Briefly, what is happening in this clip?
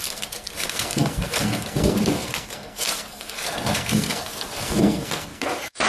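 Irregular knocks and clatter with a few short vocal sounds.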